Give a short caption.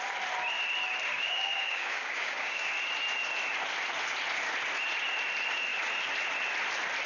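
Audience applauding steadily after a tango performance, with repeated high whistles over the clapping.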